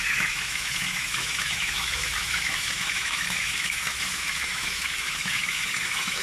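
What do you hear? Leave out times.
Round scad (galunggong) frying in hot oil in a pan.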